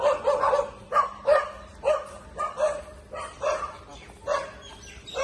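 A dog barking over and over in a steady run of short barks, about two to three a second.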